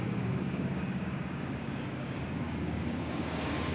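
A motor engine running steadily as a low hum, with a rushing noise over it.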